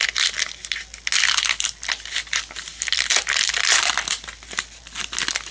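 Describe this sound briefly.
Foil trading-card pack being torn open and crinkled by hand.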